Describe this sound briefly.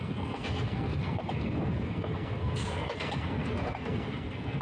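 Locomotive running along the track at speed.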